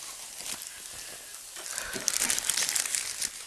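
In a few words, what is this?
food wrapper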